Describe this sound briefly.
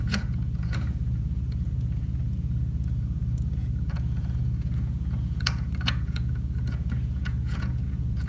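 Scattered light clicks and taps of plastic plumbing parts being handled as a toilet fill valve's supply-line nut is fitted by hand, over a steady low hum.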